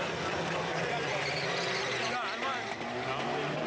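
Two drag-racing cars at the start line, engines revving hard and launching down the strip, the black car spinning its rear tyres in smoke.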